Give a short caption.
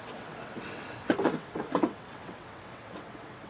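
Irregular wooden knocks and clatter, in several short clusters, as blocks of wood and a mower blade are shifted and knocked against the steel underside of a mower deck.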